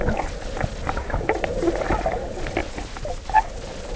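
Underwater sound picked up by a submerged camera over a coral reef: a steady mass of irregular clicks and crackles, with some bubbling.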